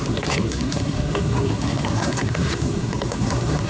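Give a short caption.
Small cardboard blind box handled and picked open by hand: faint scraping and tapping of fingers on cardboard.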